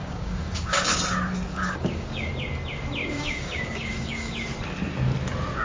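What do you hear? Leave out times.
Birds calling.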